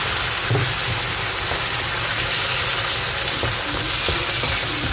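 Onions and peppers sizzling steadily in a non-stick frying pan as tomato purée is poured over them and stirred in with a wooden spatula, with a few soft knocks of the spatula.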